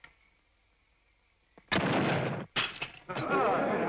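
A musket shot about two seconds in, with a second sharp crash just after, then a crowd of men shouting and whooping.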